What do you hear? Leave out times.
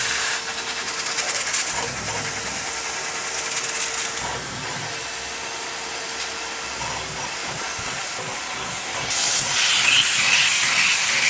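Tormach PCNC 1100 CNC mill drilling a 9/16-inch hole in a steel bracket with a twist drill, under a steady hiss of spray from the nozzles aimed at the drill.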